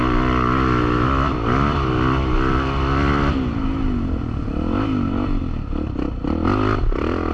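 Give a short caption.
Off-road trail motorcycle engine running hard, its pitch rising and falling over and over as the throttle is worked, with many small knocks throughout.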